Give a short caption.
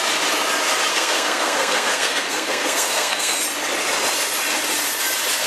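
Freight train cars (covered hoppers, tank cars, boxcars and flatcars) rolling steadily past on the track: the constant rumble of steel wheels on rail with clickety-clack over the rail joints and a few brief high wheel squeals.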